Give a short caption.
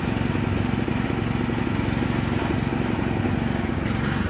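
Portable concrete mixer running steadily, its drum turning a batch of concrete.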